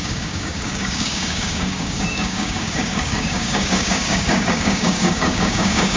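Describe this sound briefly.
Steam locomotive approaching under steam, with steam hiss and wheels on rail.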